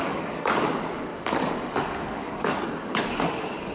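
Beach tennis paddles striking the ball in a fast rally: about six sharp hits in four seconds, two of them louder than the rest, echoing in a large indoor hall.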